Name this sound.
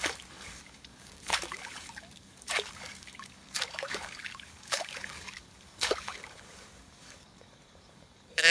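deer call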